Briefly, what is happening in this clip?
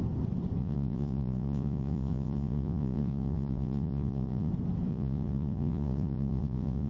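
Cabin noise inside a Boeing 777-300ER airliner descending from cruise: a steady low rumble of engine and airflow noise that does not change.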